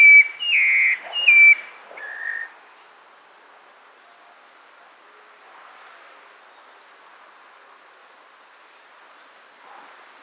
Sound effects > Animals
BIRD SINGS / PAJARO CANTANDO
PAJARO CANTANDO. GRABADO UNA TARDE DE VERANO EN ARGUELLO, CORDOBA, ARGENTINA. SE USO UN MKH416 Y ROLAND R26 -------------------------------------------------------------------------------------------------------------------------- SINGING BIRD. RECORDED ONE SUMMER AFTERNOON IN ARGUELLO, CORDOBA, ARGENTINA. USING AN MKH416 AND ROLAND R26